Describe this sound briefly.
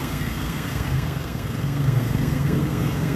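Small motorcycle engines running on a street.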